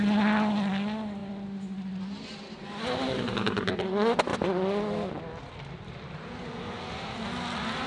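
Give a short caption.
Rallycross race cars running hard on a dirt track, engines revving up and dropping back again and again as they shift gears and pass one after another. Sharp pops are heard now and then, along with some tyre noise.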